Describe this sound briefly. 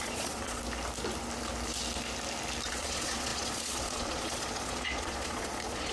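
Eggs frying in hot oil on a dosa tawa: a steady sizzle with frequent sharp crackling pops.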